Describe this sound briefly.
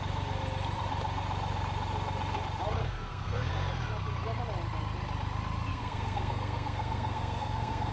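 BMW K75 inline three-cylinder motorcycle engine idling steadily.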